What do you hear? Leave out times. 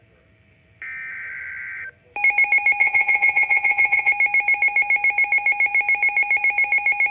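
Midland NOAA weather radio alerting for a severe thunderstorm warning: two short buzzy data bursts of the EAS/SAME header.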